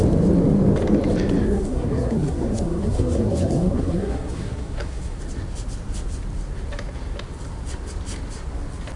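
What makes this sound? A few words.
paint roller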